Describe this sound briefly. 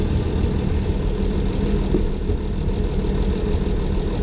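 Railbus diesel engine running steadily as the railcar travels along the track, a low, even drone with no change in pace.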